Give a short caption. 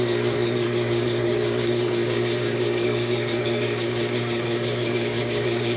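Metal lathe running steadily while turning down a steel arbor held in an ER32 collet chuck: an even hum of motor and drive with the noise of the cut over it.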